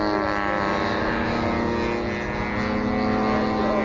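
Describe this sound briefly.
Radio-control model Stampe biplane's engine and propeller running in flight.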